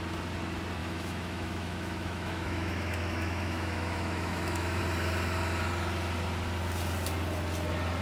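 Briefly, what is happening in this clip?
Korvan self-propelled grape harvester running as it drives down the vine row, a steady deep mechanical hum with several steady tones.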